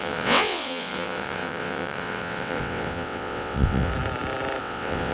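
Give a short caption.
Kyosho KE21 .21 nitro engine in an RC buggy idling steadily while its carburettor is being set with a screwdriver.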